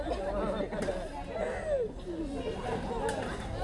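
Voices talking throughout: speech and chatter that the recogniser did not write down.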